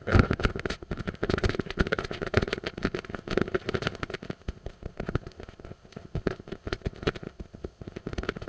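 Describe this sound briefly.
Bulla dog cart rolling fast over a bumpy dirt trail: a continuous rumble with dense rattling and knocking from the cart and camera mount jolting over the ground.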